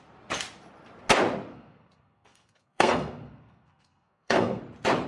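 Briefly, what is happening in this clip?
Pistol shots from a Glock 40 in 10mm Auto, fired singly at an uneven pace, about eight in all, each trailing off in an echo.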